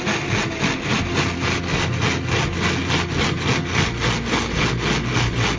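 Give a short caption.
Electric countertop blender crushing ice for a flavoured ice drink.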